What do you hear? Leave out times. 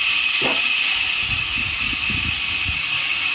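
Steady machine hiss with a high whine, running without a break. Over it come a few sharp knocks and low thuds as workers lever and roll heavy logs with an iron crowbar and a wooden pole.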